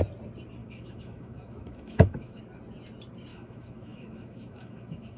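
Metal chopsticks picking through broccoli in a stainless steel bowl, with one sharp knock of metal on metal about two seconds in and soft scattered clicks after it.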